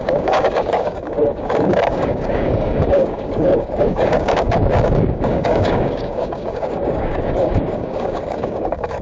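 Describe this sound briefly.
Wind rushing over a model rocket's onboard camera as the rocket descends, with rattling knocks and scrapes from the airframe and camera mount.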